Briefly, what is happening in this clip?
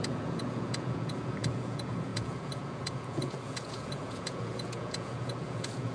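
Car cabin noise while driving.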